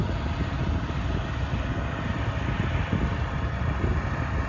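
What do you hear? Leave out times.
Fendt 314 Vario tractor's four-cylinder diesel engine running steadily.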